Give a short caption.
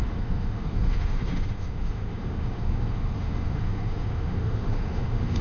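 Mercedes Actros truck's diesel engine and tyre noise heard from inside the cab while driving, a steady low drone with a few brief clicks scattered through it.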